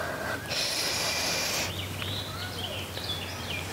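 A single audible breath in through the nose, about a second long, taken as the inhale that carries the body from downward dog up into upward dog.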